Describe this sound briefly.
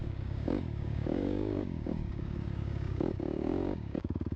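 Dirt bike engine running under load, its pitch rising and falling over and over as the throttle is opened and closed, with scattered knocks and clatter.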